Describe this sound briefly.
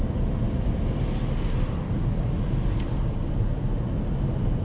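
Hyundai Kona N on the move at a steady pace: an even drone of its 2.0-litre turbo four-cylinder engine and road noise, with no revving.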